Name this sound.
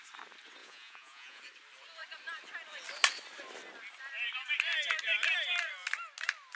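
softball bat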